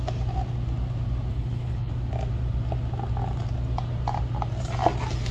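Soft handling noises of a picture book held up and its pages shifted: scattered faint clicks and taps, with one sharper tap about four and a half seconds in, over a steady low hum.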